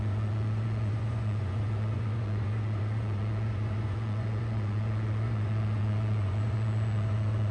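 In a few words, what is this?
aircraft tug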